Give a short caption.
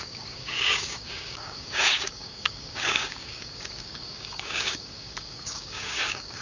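Insects chirring in a steady high drone.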